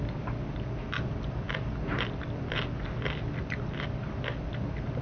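Crunchy food being chewed up close, with a sharp crunch roughly every half second.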